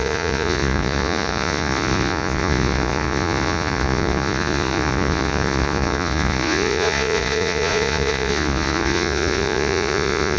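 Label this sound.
RC plane motor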